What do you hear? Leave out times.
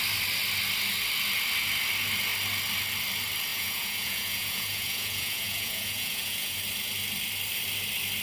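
Handheld laser welder with wire feed welding a mitred joint in square steel tube.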